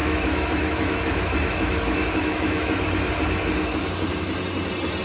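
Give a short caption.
Hollymatic 180-A mixer grinder running empty, its mixing paddles turning in the stainless steel hopper: a steady mechanical hum over a low rumble.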